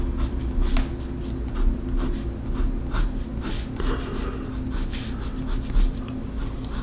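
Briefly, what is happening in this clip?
Blue coloured pencil scratching on paper in many quick, short, irregular strokes.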